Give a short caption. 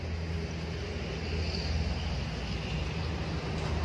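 An engine running steadily, a low droning hum that holds its pitch.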